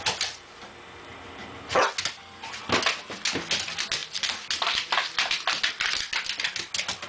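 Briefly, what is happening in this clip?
German Shepherd puppy in wild play.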